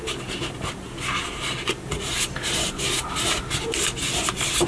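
Fingers pressing and rubbing a cardstock piece into place, working it around the edge: a run of soft paper rubbing with many small crackles and taps.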